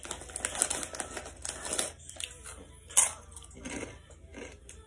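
Snack bag crinkling and crunchy chewing close to the microphone, ASMR-style, as a string of small crackles and rustles; one sharp click about three seconds in is the loudest.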